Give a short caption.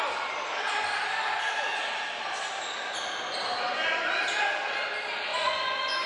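A basketball being dribbled on a hardwood-style gym floor, bouncing repeatedly in quick impacts, under indistinct player and crowd voices echoing in a large hall.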